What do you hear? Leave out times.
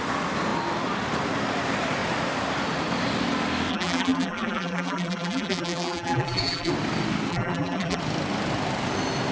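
Busy street-market ambience: steady road traffic noise, with people's indistinct voices and chatter over it at times.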